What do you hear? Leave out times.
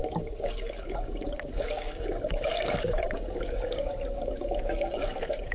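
River water splashing and knocking as a camera dips under the surface.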